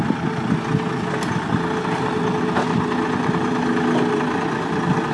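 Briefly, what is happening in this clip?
Heavy equipment engine idling with a steady hum whose pitch wavers slightly.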